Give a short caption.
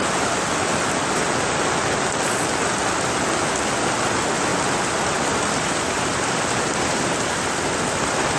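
Heavy rain falling steadily, an even hiss of rain on grass, gravel and roofs.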